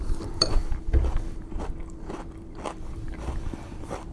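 Mouthful of crispy rice cereal (Cocoa Pebbles) in oat milk being chewed, with crisp, irregular crunches. The crunching is loudest for the first couple of seconds and then softer.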